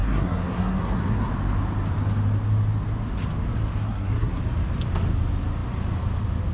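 A steady low motor hum under general outdoor noise, with two faint sharp clicks about three and a half and five seconds in.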